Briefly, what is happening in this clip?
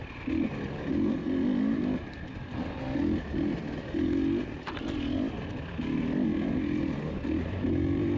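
KTM 300 XC two-stroke dirt bike engine, heard from the rider's seat, revving hard and backing off over and over as the throttle is opened and closed in short bursts.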